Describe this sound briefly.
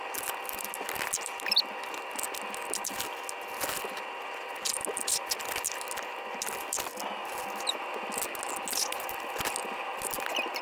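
Sped-up time-lapse sound of plastic toy blind packs being torn open and handled: rapid crackling and clicking.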